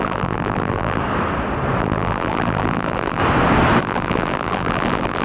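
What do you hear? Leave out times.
Wind rushing over the microphone of a camera mounted under the wing of a radio-controlled model plane in flight.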